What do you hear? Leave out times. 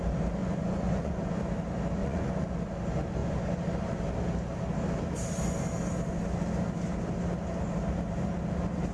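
AN8800 diesel railcar under way, heard from inside the cabin: the diesel engine runs at a steady drone with a constant low hum over the rumble of the wheels on the rails.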